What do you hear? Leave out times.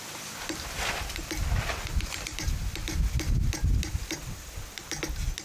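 Hand-held chisel paring and levering waste out of a notch in a wooden post: rapid, irregular clicks and cracks of wood fibres splitting and chips breaking away.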